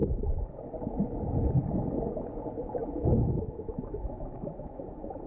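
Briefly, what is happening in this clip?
Muffled underwater sound picked up by a camera held in the water: a low rumble with scattered short knocks and thumps.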